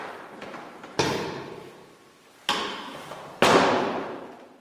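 Three sharp impact hits, each trailing off in a long fading echo, spaced about a second and a half and then about a second apart; the last is the loudest.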